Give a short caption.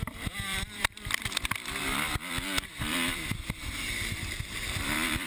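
Motocross bike engine, heard from a camera mounted on the bike, revving up and down again and again through gear changes and corners. Frequent sharp knocks are heard along with it.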